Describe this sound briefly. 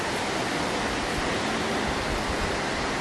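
Rough surf breaking over a rocky shore.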